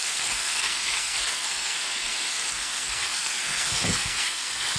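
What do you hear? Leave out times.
Zucchini and shrimp sizzling in garlic butter in a stainless steel frying pan, a steady frying hiss, with scattered light clicks as a spatula stirs them.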